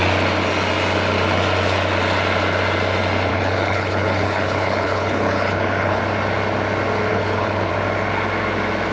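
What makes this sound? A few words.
tractor engine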